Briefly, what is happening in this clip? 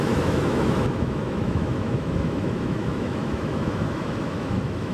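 Ocean surf washing over and breaking against coastal rocks.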